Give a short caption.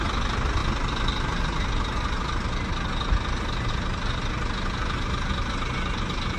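Scania K400 coach's rear-mounted diesel engine idling steadily.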